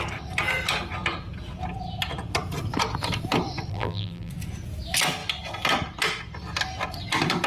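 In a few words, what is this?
wrench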